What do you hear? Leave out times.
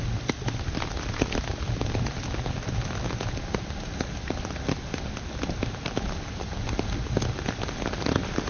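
Heavy rain falling steadily on an umbrella held overhead: a dense mix of single drop hits over a steady rush of rain.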